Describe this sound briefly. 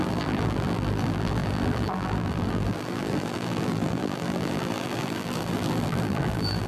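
Matador ME210LC-1 crawler excavator's diesel engine running steadily under working load as it digs, with a few sharp knocks from the bucket and boom scattered through.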